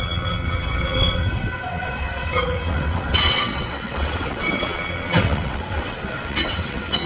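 Steel wheels of container freight wagons squealing in several short high-pitched bursts as the train rolls slowly across a street crossing, over a steady low rumble of the wagons.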